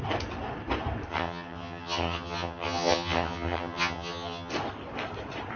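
Close-up eating sounds: chewing with soft mouth clicks and smacks, irregular short ticks a few times a second, with fingers working through rice.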